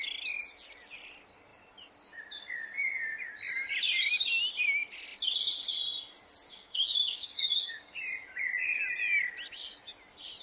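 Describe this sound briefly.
A chorus of many small birds singing and chirping, with overlapping whistles and fast trills, over a faint steady hiss.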